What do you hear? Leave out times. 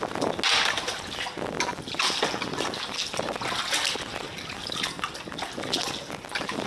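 Water sloshing and dripping around a kayak being paddled, in irregular splashes.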